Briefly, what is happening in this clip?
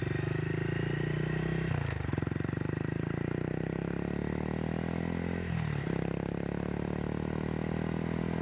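Honda CB125R single-cylinder motorcycle exhaust through a BEAMS R-EVO muffler with the baffle fitted, its pitch rising and falling as the engine is revved.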